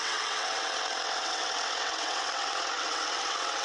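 Electric jigsaw starting up abruptly and cutting steadily through a wooden board, its reciprocating blade making a loud, even buzz. It is an interior cut, started from a drilled hole in one corner of the cutout.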